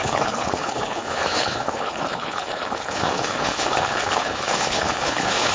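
Pot of jungle fowl pieces and tomato cooking over a wood fire, a steady sizzling, bubbling hiss with small crackles throughout.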